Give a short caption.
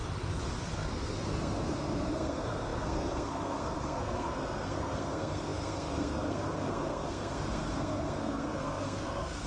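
High-pressure car-wash wand spraying water onto a pickup truck's body and wheel well: a loud, steady hiss of spray, with a low hum underneath.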